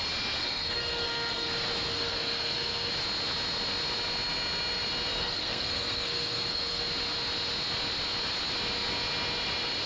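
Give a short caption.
Electric router motor running at full speed with a loud, steady high-pitched whine as its bit cuts grooves in a wooden board. Its pitch sags slightly a few times along the way.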